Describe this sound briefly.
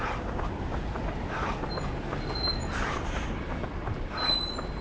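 Continuous low wind and movement rumble on a runner's action-camera microphone.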